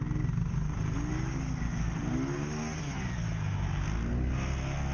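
ATV engine revving through muddy ruts, its pitch climbing and dropping again around the middle, over a steady hiss of mud and water spraying from the tyres. It cuts off suddenly near the end.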